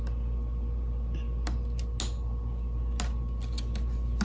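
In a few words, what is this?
plastic parts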